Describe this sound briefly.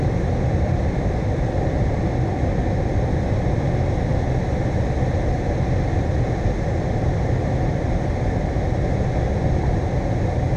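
Steady low rushing of water pouring out of a dam's outlet into the tailwater, unbroken throughout.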